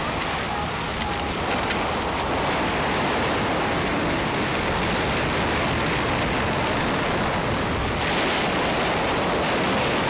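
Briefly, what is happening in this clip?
Loud, steady rush of wind buffeting the microphone, mixed with the engine and water noise of a motorboat running at speed.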